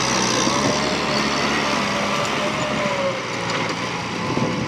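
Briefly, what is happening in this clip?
Kubota tractor's diesel engine running steadily under load while pulling a disc plow through the soil.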